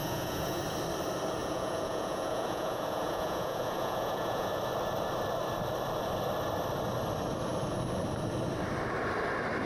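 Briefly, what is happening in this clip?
Small model jet turbines of a giant-scale Vickers VC-10 model (four Wren Super Sport turbines) running on the ground, a steady rush with a high whine that rises and falls, heard close up through an onboard camera.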